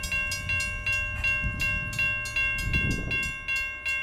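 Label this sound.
crossing bell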